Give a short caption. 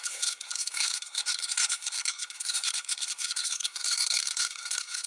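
Kitchen knife slicing raw carrot lengthwise into sticks on a plastic cutting board: a fast, continuous run of short cutting and scraping strokes against the board.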